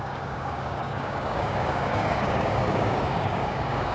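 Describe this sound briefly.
A vehicle passing by.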